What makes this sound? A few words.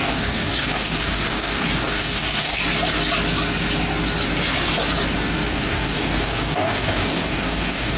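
water tap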